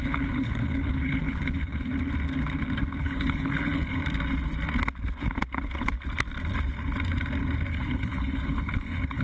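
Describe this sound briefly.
Mountain bike rolling along a dirt singletrack, heard as a steady, loud rumble of wind and riding noise on the bike-mounted camera's microphone, dipping briefly a few times.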